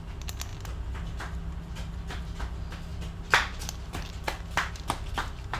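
Light clicks and taps of hands handling metal parts on a motorcycle engine during an oil change, with a sharper knock a little under three and a half seconds in and a few quick taps about a second later, over a steady low hum.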